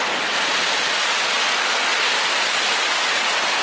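Steady, loud rushing hiss of a large fuel-tank fire burning at a depot, even and unbroken throughout.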